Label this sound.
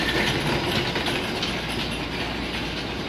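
door warning tone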